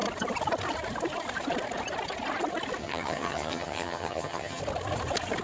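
Busy market stall ambience: a steady hubbub of background voices and clatter, with a single sharp click near the end.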